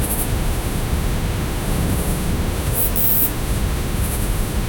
Sound effects > Animals
20250907 01h05 Gergueil D104 Forest - Distant Owl
Hardware : DJI Mic 3 TX. Onboard recorder "Original" / raw mode. With the stock wind-cover. Dangling from a piece of string up some branches. Weather : Processing : Trimmed and normalised in Audacity.
night, field-recording, country-side, Dji-Mic3, September, dji